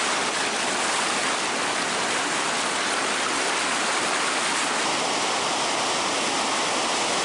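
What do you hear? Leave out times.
Whitewater river rapids rushing: a steady, loud roar of churning water.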